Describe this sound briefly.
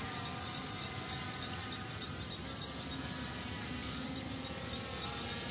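P18 Pro quadcopter drone's brushless motors and propellers humming steadily in flight overhead.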